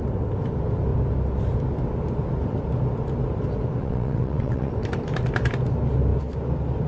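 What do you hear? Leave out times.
Plastic CD jewel case clicking and tapping as fingers pry at its edge.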